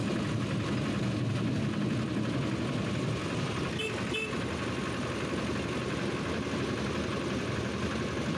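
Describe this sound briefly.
Railway motor trolley running steadily along the track, its engine and wheel noise constant.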